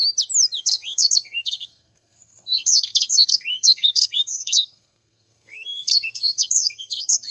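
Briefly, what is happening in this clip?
Sanger (white-rumped seedeater) singing in full voice: long, rapid, rolling phrases of high chirps and trills.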